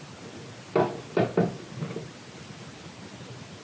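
Three sharp knocks close together about a second in, then a fainter one: a glass bowl of bread flour knocked against the bread machine's pan as the flour is tipped in.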